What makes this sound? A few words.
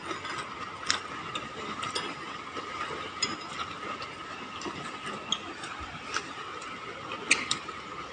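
spoon and bowl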